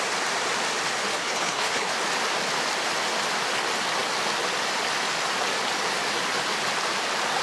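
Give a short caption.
Steady rushing of a shallow mountain stream pouring over rocks.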